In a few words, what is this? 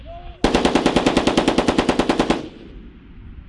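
machine gun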